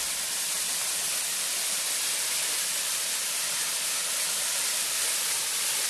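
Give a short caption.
Waterfall rushing steadily as water pours down a rock face into a plunge pool, an even hiss.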